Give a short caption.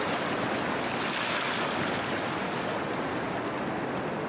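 Wind and lapping water on open water, an even rushing noise with wind buffeting the microphone, swelling in a few surges.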